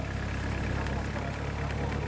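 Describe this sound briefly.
Toyota Hilux N60 pickup's engine running at steady low revs under load as the truck crawls up a rock step.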